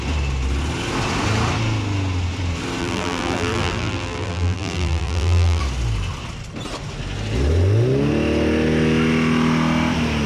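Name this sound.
car engine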